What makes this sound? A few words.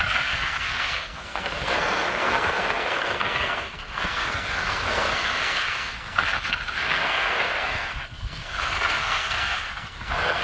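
skis on snow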